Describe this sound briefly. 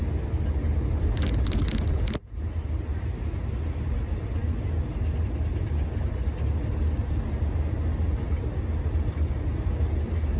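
Steady low rumble of engine and road noise heard from inside a bus driving through a road tunnel.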